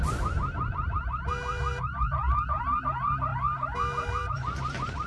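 A car alarm going off: a fast, evenly repeating chirping warble, broken twice by a short honk-like tone. It starts just after a crash of something breaking.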